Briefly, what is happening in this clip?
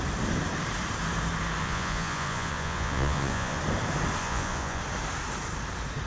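Wind rushing over the microphone of a moving bicycle, a steady noise over a low rumble.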